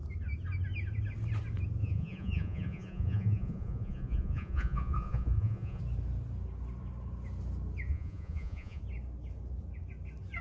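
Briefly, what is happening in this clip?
Chickens clucking and chirping in short calls.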